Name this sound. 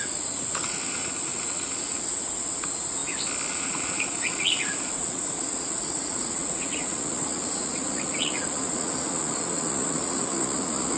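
bulbul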